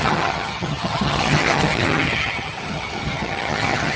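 Wind buffeting the microphone over the steady wash of ocean surf, swelling briefly about halfway through.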